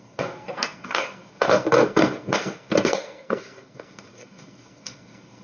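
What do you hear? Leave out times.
Crinkling, rustling noise in two long stretches.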